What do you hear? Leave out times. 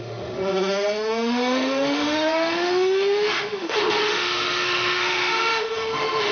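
Renault Formula 1 V10 racing engine revving on a dyno test bench.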